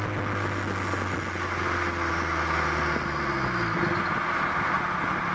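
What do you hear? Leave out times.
Exhaust of a Dodge Shelby Z's turbocharged four-cylinder, heard from beneath the car while it drives: a steady drone over road noise.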